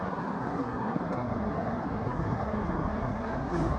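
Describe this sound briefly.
Steady low rumble of a diesel locomotive running light, approaching slowly over the junction pointwork.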